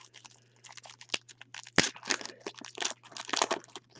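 Foil wrapper of a Panini Luminance football card pack being torn open and crinkled by gloved hands: a run of irregular crackles, with the sharpest tear about two seconds in.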